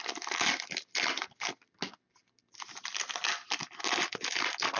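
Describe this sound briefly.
Foil wrappers of 2017 Unparalleled Football trading-card packs being torn open one after another, with crinkling as the wrappers are pulled back and the cards slid out.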